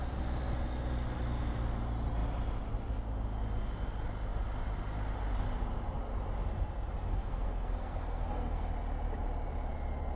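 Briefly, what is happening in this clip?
BMW R 1250 GS Adventure's boxer-twin engine running at highway speed, mixed with heavy wind and road noise.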